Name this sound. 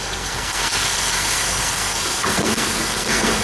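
frying pan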